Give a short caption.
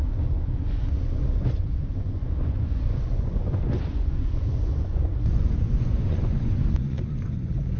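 Bass boat running across open water at speed: a steady outboard motor drone mixed with wind buffeting the microphone and occasional thumps of the hull hitting the chop.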